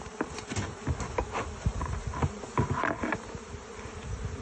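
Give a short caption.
A swarm of honeybees flying around beehives, a steady buzzing hum.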